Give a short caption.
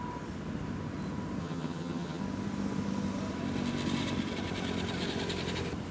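The electric motor and gear drivetrain of an RC4WD Gelande 2 Defender 90 scale crawler whine as it crawls, with a steady high tone over a lower drive hum whose pitch shifts with the throttle.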